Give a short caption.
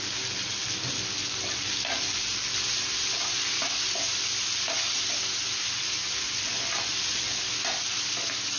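Chopped onions and tomatoes sizzling in hot oil in a nonstick frying pan, a steady hiss.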